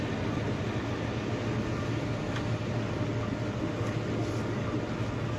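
Heavy machinery running steadily: a continuous engine drone with a low hum, with a faint click about two and a half seconds in.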